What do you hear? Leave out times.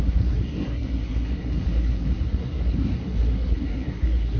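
Steady low rumble of a Long Island Rail Road electric commuter train heard from inside the passenger car as it rolls along the track.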